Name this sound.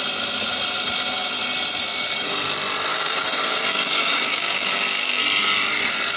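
mortiser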